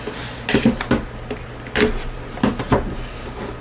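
Hands opening a cardboard trading-card box and handling its inner case: a short sliding rasp, then a series of about six light knocks and taps as the packaging is lifted out and set down.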